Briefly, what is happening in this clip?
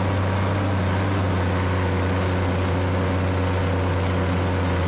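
Case IH Puma 155 tractor's diesel engine running steadily under heavy load as it pulls Cambridge rolls across ploughed ground.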